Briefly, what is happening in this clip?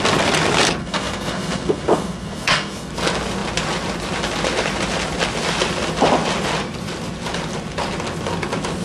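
Shoji paper of a paper lamp shade rustling and crinkling as hands work it and press it flat.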